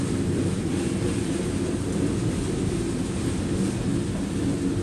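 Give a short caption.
Covered hopper cars of a sand train rolling past: a steady rumble of steel wheels on rail.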